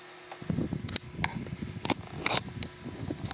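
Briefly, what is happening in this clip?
PMX 4-inch mini high-velocity fan running.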